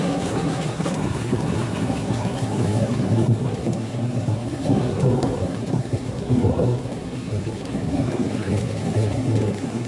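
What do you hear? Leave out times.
Heavy rain pouring and splashing onto a flooded yard as a continuous hiss.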